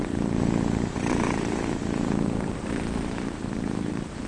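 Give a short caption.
Ragdoll kitten purring steadily, close up.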